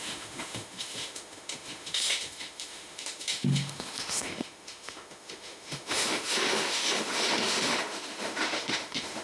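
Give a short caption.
Miniature Bull Terrier puppy's claws pattering and clicking on a hardwood floor as it scampers and plays, with scuffling against fabric.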